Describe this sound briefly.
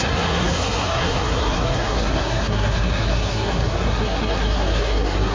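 Airbus A321neo jet airliner taxiing, its twin turbofan engines running steadily at low power: a low rumble with a faint whine on top.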